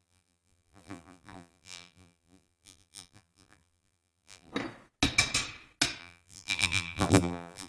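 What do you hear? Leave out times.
Metal transmission parts clinking and scraping as a Hondamatic clutch drum is worked loose on its splined main shaft and lifted off.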